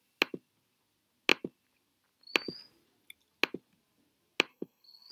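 Computer mouse-button clicks, about one a second, each a quick press-and-release pair, made while selecting devices to connect with cables.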